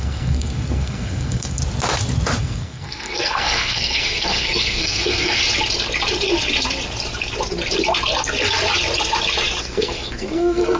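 Water poured from a jug into the top tank of a stacked plastic water filter: a steady, faint splashing pour lasting several seconds. Before the pour there is a low hum with a couple of sharp clicks.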